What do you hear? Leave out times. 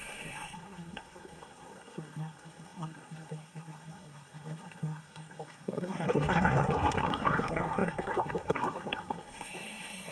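A scuba diver breathing through a regulator underwater.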